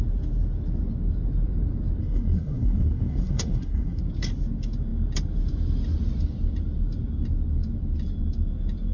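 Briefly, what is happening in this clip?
Inside the cabin of a Mitsubishi Grandis on the move: a steady low rumble of engine and road noise. A few light clicks come in a cluster early on and again later.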